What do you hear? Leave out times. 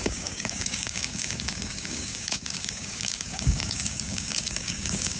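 Wood fire in a fire pit under a grill grate crackling.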